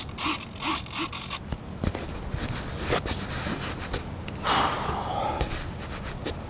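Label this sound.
camera handling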